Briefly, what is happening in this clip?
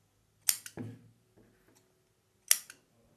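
Tailor's scissors cutting cotton blouse fabric.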